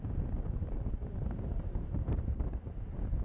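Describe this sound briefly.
Wind buffeting the microphone of a camera on a rider moving at speed: a loud, steady rumble.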